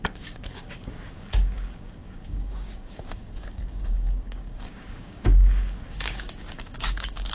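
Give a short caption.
Trading-card pack wrappers being torn open and crinkled, with light clicks of cards being handled.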